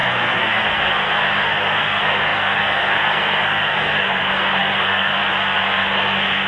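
Steady FM static hiss from a Baofeng BF-F8HP handheld radio's speaker, tuned to the AO-91 satellite downlink with no voice coming through, with a faint low hum underneath.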